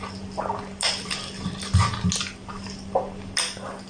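Close-up eating sounds of rice and mutton curry eaten by hand: wet squishing of fingers in the food and a few sharp lip smacks while chewing. A faint steady hum runs underneath.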